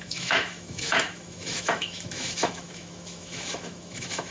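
Kitchen knife slicing an onion into half-moons on a cutting board: single sharp knocks of the blade hitting the board, about one a second, four clear ones in the first three seconds and fainter ones after.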